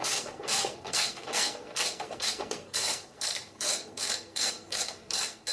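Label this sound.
ratchet wrench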